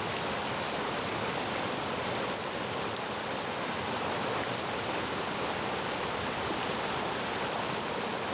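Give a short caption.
Water pouring steadily over a low weir and churning into the pool below it, a continuous rushing sound.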